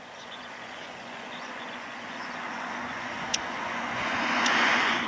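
Boeing 757 jet engines on final approach, a broad rushing noise that grows steadily louder as the airliner draws nearer. Two brief sharp ticks sound about halfway through and about a second later.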